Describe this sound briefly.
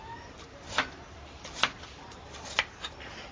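Crinkle-cut knife chopping a carrot on a wooden chopping board.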